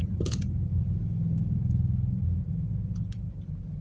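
Combination pliers handling a piece of copper wire: one sharp metallic click about half a second in and two faint ticks a little after three seconds, over a steady low hum.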